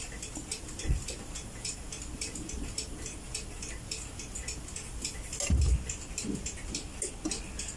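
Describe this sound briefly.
Pioneer PL-570 automatic turntable's tonearm mechanism.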